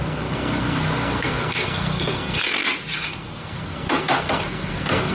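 Cordless impact wrench hammering on the clutch nut of a Honda scooter's belt-drive clutch: one loud half-second burst about two seconds in, with a few short bursts and sharp metal clicks before and after it. A steady low hum runs underneath.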